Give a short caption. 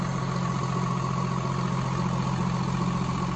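2013 Hino 268's six-cylinder turbo diesel idling steadily, a low hum with a fainter higher whine above it, growing louder and softer by turns.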